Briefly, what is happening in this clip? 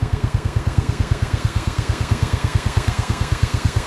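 Motorcycle engine running steadily at low speed with a fast, even throb while riding.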